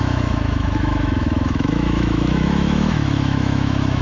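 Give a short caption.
Four-stroke single-cylinder dirt bike engine running under load, its pitch rising and falling over and over as the throttle is opened and closed.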